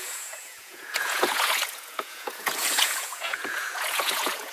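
Oars of a small rowed dinghy pulling through calm water: three strokes, each with a swish and splash of water, about a second and a half apart. Light clicks and knocks run between them.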